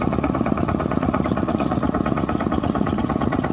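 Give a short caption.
Two-wheel walking tractor's single-cylinder diesel engine running steadily under load as its cage wheels drive through a flooded rice paddy.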